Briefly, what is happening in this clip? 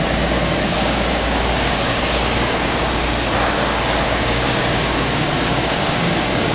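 Hot spring water running and trickling into rock-lined bath pools, a steady wash of water.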